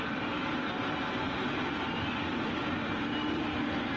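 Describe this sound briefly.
Mall escalator running with a steady mechanical hum and rumble, with shoppers' voices mixed in.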